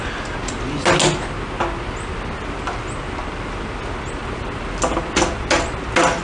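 PVC pipes with elbow fittings knocking and clacking against each other and the floor as they are handled and set down: a double knock about a second in, then a quick run of knocks near the end.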